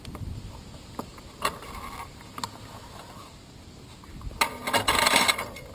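Road bicycle's mechanical ticks and rattles, picked up through the handlebar camera mount during a slow turn, with a louder mechanical whirr for about a second near the end.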